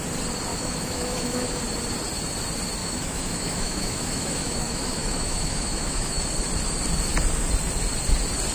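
Chorus of insects in tropical forest giving a steady, high-pitched drone at two pitches.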